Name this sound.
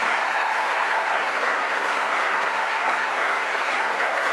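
applause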